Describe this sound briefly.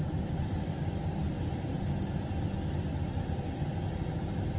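Steady airliner cabin noise, a low rumble of engines and airflow heard from inside an aircraft lavatory.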